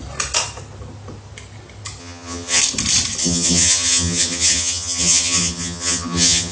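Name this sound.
light switch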